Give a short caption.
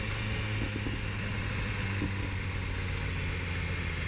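BMW S1000R's inline-four engine running steadily while the bike is ridden, with wind rushing over the microphone.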